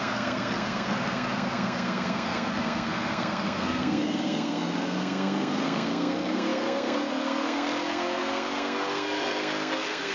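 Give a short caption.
Chevrolet LT1 V8 with an LT4 conversion, hot cam and longtube headers, running on a chassis dyno.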